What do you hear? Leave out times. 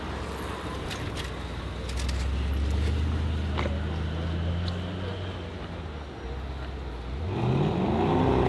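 Mercedes-AMG SL 63's twin-turbo V8 running at low speed.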